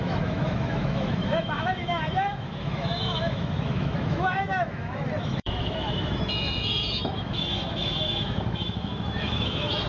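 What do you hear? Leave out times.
Busy street noise: voices of passers-by over a steady rumble of motor traffic.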